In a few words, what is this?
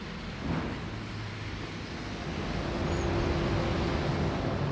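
bus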